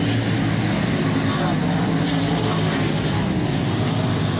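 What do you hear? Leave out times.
Several dirt-track race car engines running together through hot laps, their pitches rising and falling as the cars accelerate and lift around the oval.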